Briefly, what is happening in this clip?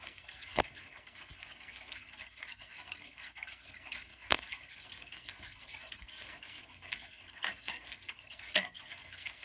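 Several mechanical pendulum wall clocks ticking together in a fast, dense patter, with a few sharper clicks.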